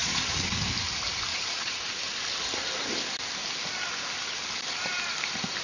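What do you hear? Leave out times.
Steady, faint hiss that slowly fades.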